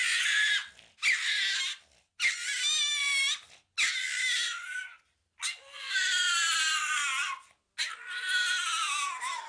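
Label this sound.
dog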